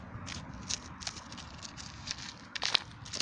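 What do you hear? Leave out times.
Plastic pinpointer probe poking and scraping through loose, stony soil in a dig hole: an irregular string of small clicks, scratches and crackles of grit and pebbles.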